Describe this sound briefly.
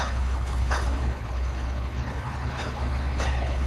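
Large diesel engine idling steadily with a low hum.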